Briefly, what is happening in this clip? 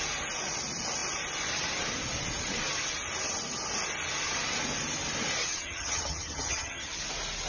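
Steady hiss of a pressure washer's water spray striking a truck trailer's curtain side.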